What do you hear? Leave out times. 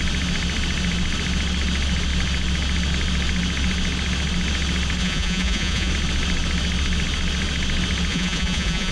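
Steady drone of an aircraft's engines heard from inside the cockpit in level flight: a strong low hum with several steady whining tones above it, unchanging throughout.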